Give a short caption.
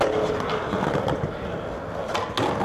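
Skateboard rolling on concrete, broken by many sharp clacks as the board is popped, hits and scrapes along a concrete ledge, and lands, attempt after attempt.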